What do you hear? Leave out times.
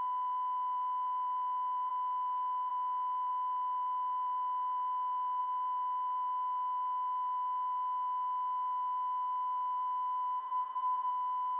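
Television test-transmission tone: a single steady pitch that runs on unbroken, over faint hiss.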